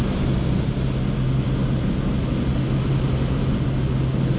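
Light propeller airplane's engine and propeller heard from inside the cabin, a loud, steady low hum with rushing noise, unchanging as the plane climbs after takeoff.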